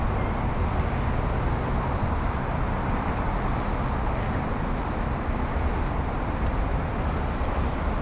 Walking along the river, Pedestrian, Traffic Sound, A lot of people riding bicycles through
Binaural recordings, ( Proposal to turn up the volume )
Zoom H4n+ Soundman OKM II
Taipei City, 汐止五股高架段, 16 February 2014, 16:24